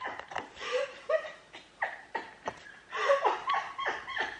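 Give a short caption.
A woman laughing in short, uneven, breathy gasps.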